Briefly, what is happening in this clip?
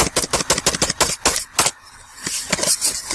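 Computer keyboard typing: a run of sharp key clicks at an uneven pace.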